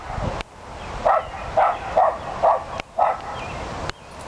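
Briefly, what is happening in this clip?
West Highland white terrier barking.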